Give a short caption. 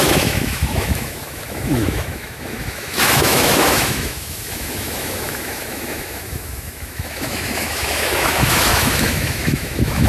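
Small waves washing up and draining back on a sandy beach, with wind buffeting the microphone.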